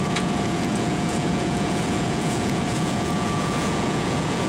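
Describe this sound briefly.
Steady airliner cabin noise: the constant rush of jet engines and airflow through the fuselage.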